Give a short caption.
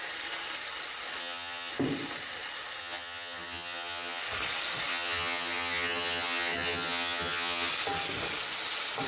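Onions, garlic and green chilies sizzling in oil in an aluminium karahi.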